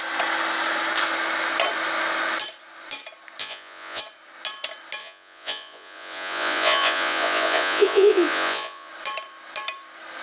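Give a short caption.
Hand hammer striking a red-hot steel plow beam on a railroad-rail anvil, in quick runs of sharp ringing blows with pauses between, bending the twisted beam back. Between the runs there is a steady hiss from the hair-dryer blower feeding the forge fire.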